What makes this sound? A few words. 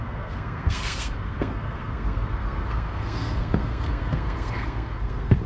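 fishing tackle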